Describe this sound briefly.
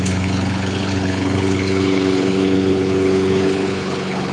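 Walk-behind gas lawn mower engine running steadily as the mower is pushed across grass, with a few brief sharp clicks now and then.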